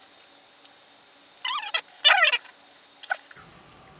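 Two short bursts of high-pitched, squeaky, chipmunk-like voices around the middle, with a brief third a little later, over faint room tone. The raised pitch and missing low end fit speech in sped-up footage.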